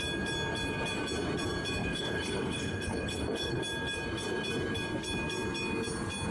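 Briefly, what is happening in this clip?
Westinghouse Hybrid level-crossing bells ringing in fast, even strikes.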